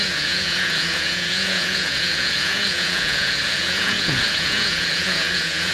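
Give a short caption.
Small quadcopter's electric motors and propellers whirring, heard through a keychain camera mounted on the craft, with the pitch rising and falling over and over as the throttle changes.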